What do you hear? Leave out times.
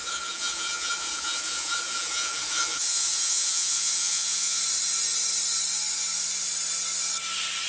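Marble being worked with power tools: a loud, high grinding noise that changes abruptly several times.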